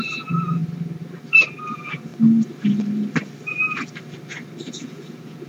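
A cat giving three short, high mews, each a steady tone, with light knocks and handling sounds between them.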